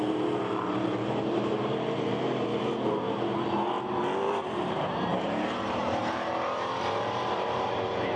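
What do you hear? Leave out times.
V8 race car engines running as the cars lap the oval, their pitch rising and falling continuously as they go through the turns and straights.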